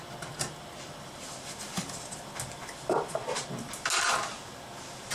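Handling noise from a laptop motherboard and its metal power jack being worked by hand: scattered light clicks, a knock about three seconds in and a short scrape just after four seconds, the loudest sound.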